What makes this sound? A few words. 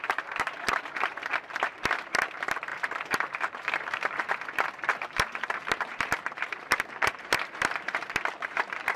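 applause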